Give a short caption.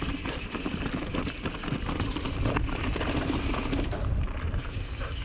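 Mountain bike ridden down a dirt trail: wind rushing over the camera's microphone, with the tyres on the dirt and the bike's chain and frame rattling and knocking over bumps.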